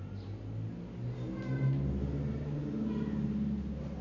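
A motor vehicle engine running, with a steady low rumble and its pitch rising in the second half as it revs.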